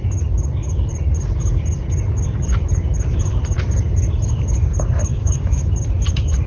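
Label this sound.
insect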